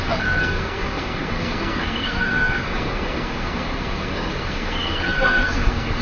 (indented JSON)
{
  "title": "106台灣台北市大安區 - Wenshan Line (Taipei Metro)",
  "date": "2013-10-28 15:46:00",
  "description": "from Technology Building Station to Zhongxiao Fuxing station, Binaural recordings, Sony PCM D50 + Soundman OKM II",
  "latitude": "25.03",
  "longitude": "121.54",
  "altitude": "23",
  "timezone": "Asia/Taipei"
}